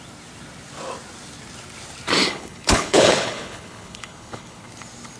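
Bow being shot: a sharp snap of the string about three seconds in, followed at once by a louder whooshing burst that fades over about half a second. A shorter rushing noise comes just before it.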